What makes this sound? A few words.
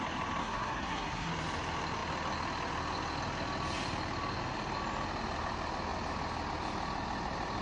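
garbage truck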